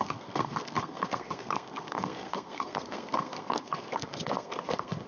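Two horses' hooves clip-clopping on a tarmac lane, a steady run of about four hoof strikes a second.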